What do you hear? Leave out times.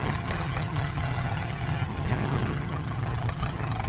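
Ford farm tractor's diesel engine running close by as it pushes dirt with its front blade, the engine note rising and falling with the load, with scattered knocks and clanks from the blade and implement.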